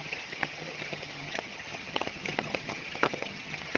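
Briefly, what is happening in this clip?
Steady rain falling, with many sharp drops tapping at irregular moments.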